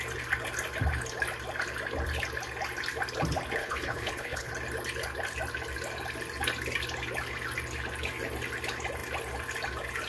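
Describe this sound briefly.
Water trickling and splashing in an aquarium tub as its pumps and filters circulate it.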